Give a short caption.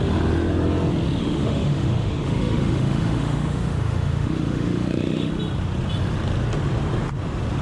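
Road traffic heard from a moving bicycle: the engines of cars and motorcycles running close by. A heavy low rumble lies under them throughout.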